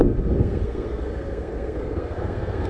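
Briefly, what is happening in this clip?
Engine of a small Honda street motorcycle running steadily while it is ridden slowly at low speed, a low rumble with a few light clicks.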